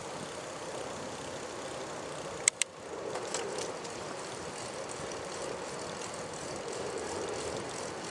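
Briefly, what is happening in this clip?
Steady rush of wind and road noise while moving along a street.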